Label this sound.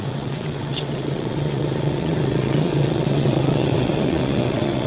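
traffic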